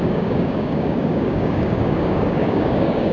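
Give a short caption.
Steady rush of flowing river water, with some wind buffeting the microphone.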